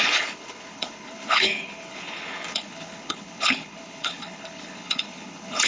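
Fingerboard clacking against the metal rail of a wooden fingerboard ramp: a short scrape at the start, then about eight sharp, uneven metallic clicks and taps.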